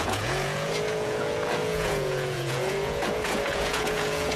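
RC buggy running with a steady engine-like drone while it smashes through stacks of wooden planks. The planks clatter down with several sharp knocks, the loudest cluster between two and a half and three and a half seconds in.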